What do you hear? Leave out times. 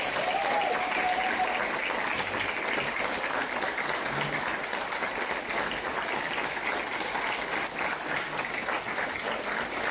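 Audience applauding steadily: a dense, even patter of many hands clapping that keeps going without a break.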